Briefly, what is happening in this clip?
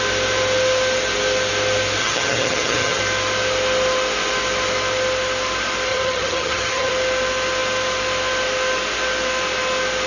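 Three Nidec W12E12BS11B5-57 high-speed fans on a 360 mm radiator running at speed.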